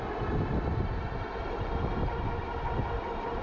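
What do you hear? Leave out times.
Wind rushing and buffeting over the microphone on a Juiced Hyperscrambler 2 e-bike riding at a steady 20 mph, with a steady thin whine from the drive running underneath.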